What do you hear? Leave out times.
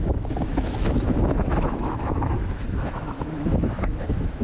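Wind noise on the camera microphone as a Specialized Kenevo SL mountain bike rolls down a narrow dirt trail, with tyres on dirt and rock and frequent knocks and rattles from the bike over bumps.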